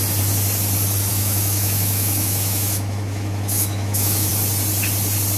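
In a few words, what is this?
spray gun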